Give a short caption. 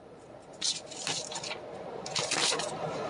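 Replacement ECM blower motor in a residential air handler spinning up.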